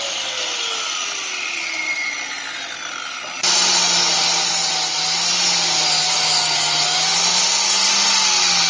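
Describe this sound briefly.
Table saw cutting plywood in three long passes, its motor hum dipping and recovering in pitch as the blade takes the wood. Between passes the saw spins down, its pitch falling.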